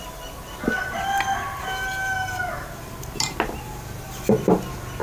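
A rooster crows once, a held call that drops in pitch at its end. After it come several sharp knocks, the loudest two close together near the end, as wood and tools are handled on a workbench.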